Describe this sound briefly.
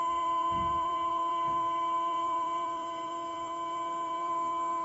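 Stepper motors of a friction-drive telescope mount slewing.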